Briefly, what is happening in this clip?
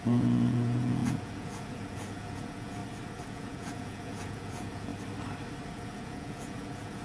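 Graphite pencil scratching and shading on drawing paper, with faint ticks of the pencil strokes.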